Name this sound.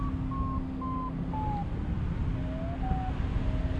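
variometer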